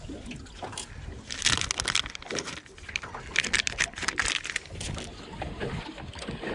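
Rustling and clicking as fishing gear is handled in a boat, including the crinkle of a plastic soft-plastic bait packet, over a steady rumble of wind on the microphone.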